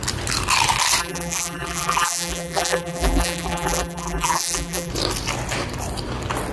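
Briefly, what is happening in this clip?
Close-miked eating: a mouthful of fried noodles and ketoprak being chewed, with sharp, loud crunches of a puffy kerupuk cracker being bitten and chewed.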